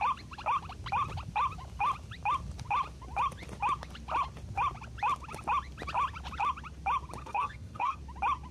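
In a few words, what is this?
waterhen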